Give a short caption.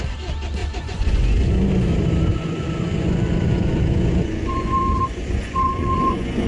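JCB telehandler's diesel engine running and revving as the machine manoeuvres with a bucket of compost.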